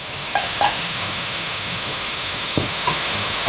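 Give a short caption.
Okra and green chillies frying in a wok, sizzling steadily in hot oil as yogurt chutney is spooned in.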